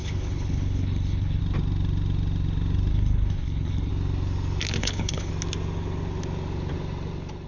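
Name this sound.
toy car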